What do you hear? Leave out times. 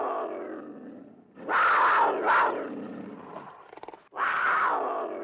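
Animal calls.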